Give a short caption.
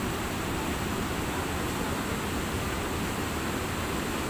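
Water rushing and cascading over rocks at a waterfall and its stream: a steady, even roar of white water.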